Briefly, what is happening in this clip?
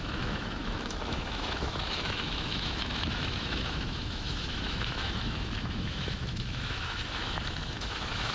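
Wind buffeting the camera microphone of a mountain bike running downhill, over the rolling hiss of tyres on the dirt trail, which swells and fades with the ride.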